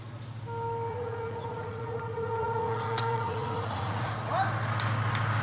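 A horn sounds one long steady note for about three seconds over a low rumble that grows steadily louder. A single sharp click comes partway through.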